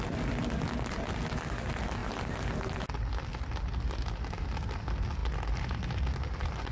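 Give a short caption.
Steady rain falling on hard surfaces, with many small drop ticks over a low rumble.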